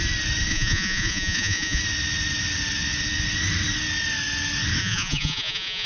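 Cinewhoop FPV drone's small brushless motors and ducted propellers whining steadily in flight. Just after five seconds the pitch drops sharply as the throttle is cut on landing, and it settles into a lower steady hum.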